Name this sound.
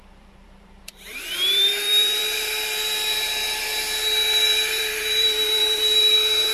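vacuum cleaner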